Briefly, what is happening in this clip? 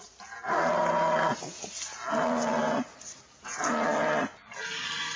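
Red deer stag roaring in the rut.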